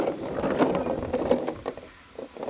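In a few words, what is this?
rooster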